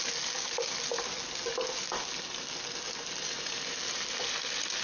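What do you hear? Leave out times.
Chinese sausage sizzling in hot oil in a wok, with a spatula scraping and clicking against the pan.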